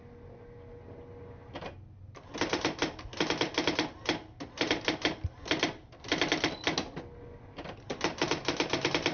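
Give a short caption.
Typewriter typing in quick runs of keystrokes with short pauses between runs; a brief high bell rings a few times.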